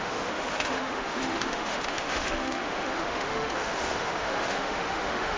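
Steady rush of flowing river water, with a few sharp clicks between about a half and two and a half seconds in as a hooked fish is played toward a landing net.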